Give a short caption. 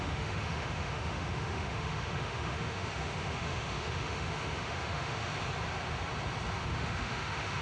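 Blue Angels F/A-18 Super Hornets' jet engines running on the ramp.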